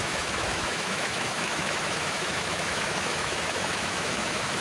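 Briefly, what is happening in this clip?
Water of a narrow irrigation ditch rushing and rippling steadily over its shallow bed.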